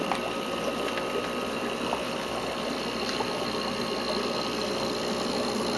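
Steady mechanical hum of the pond's pumps running, with a few faint ticks.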